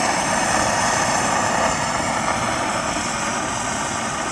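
Coleman 530 pressurized gasoline pocket stove burning at full flame, its burner giving a steady, even rushing noise.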